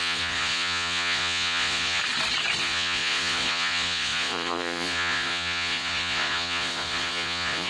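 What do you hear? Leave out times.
Pork belly and chicken frying in oil in a wok, a steady sizzle.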